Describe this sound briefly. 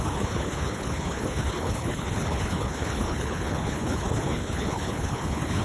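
Steady loud hiss of recording noise, even and unchanging, drowning out the voice: a fault in the audio recording.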